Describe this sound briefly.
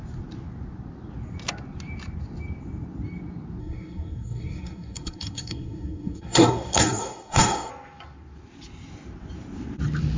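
Electric drill boring through thick steel (a sawmill rail and the steel I-beam under it), the motor whining under load as the bit cuts.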